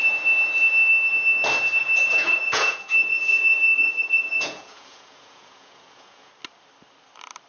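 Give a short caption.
Door-closing warning on a Renfe Avant train.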